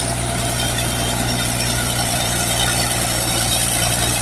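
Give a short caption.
Caterpillar D6D bulldozer's diesel engine running steadily as the dozer pushes wet clay.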